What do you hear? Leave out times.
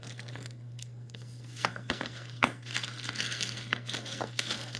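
Small jewelry items and trinkets being handled and put back into a jewelry box by hand.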